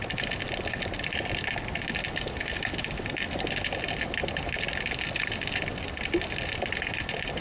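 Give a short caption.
Underwater ambience picked up by a GoPro in its waterproof housing: a muffled water hiss with a dense, irregular crackle of tiny clicks.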